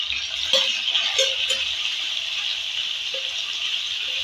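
Paneer cubes frying in hot oil in a kadhai: a steady sizzle, with a few light knocks in the first two seconds.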